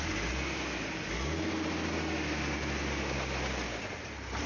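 Jeep Wrangler's engine revving in pushes as it tries to crawl up a wet rock without getting over it. The engine note rises twice in the first second and a half and holds, drops off around four seconds, then rises again near the end.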